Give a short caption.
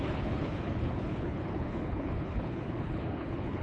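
Steady low rumbling noise of wind buffeting the microphone, mixed with the wash of breaking surf.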